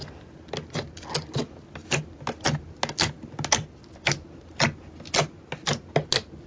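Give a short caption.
Hands pressing and squeezing a tray of glossy slime, making a fast, irregular run of sharp sticky pops and clicks.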